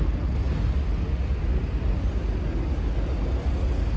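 Steady low outdoor background rumble of distant traffic, with no distinct event standing out.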